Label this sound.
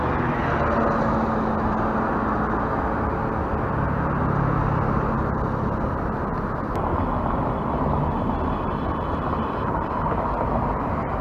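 traffic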